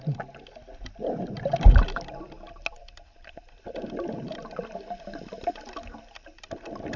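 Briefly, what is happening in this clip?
Muffled underwater sound from a camera held below the sea surface: several bursts of bubbling as a swimmer breathes out. Later the sound turns to a lighter hiss of water.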